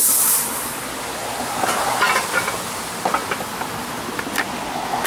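A short, loud hiss about a third of half a second in, followed by scattered light knocks and clinks as the tipped-over lawn mower is handled and set on a steel jack stand.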